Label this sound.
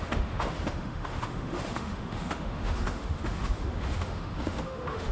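train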